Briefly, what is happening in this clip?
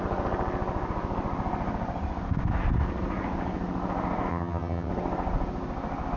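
Honeybee swarm buzzing in a steady drone.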